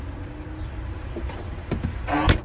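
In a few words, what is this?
car trunk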